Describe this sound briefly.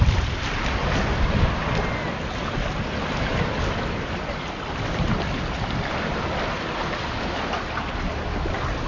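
Small sea waves washing onto a pebble beach and shoreline rocks, with wind buffeting the microphone.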